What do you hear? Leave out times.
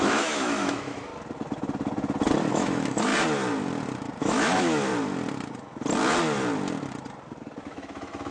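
Honda CRF450 single-cylinder four-stroke dirt bike engine, hot, running and revved in about five quick throttle blips, each rising and falling in pitch, with sharp pops at the peaks.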